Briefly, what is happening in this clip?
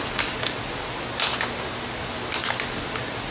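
Sheet of paper crinkling and rustling, with irregular sharp crackles over a steady hiss.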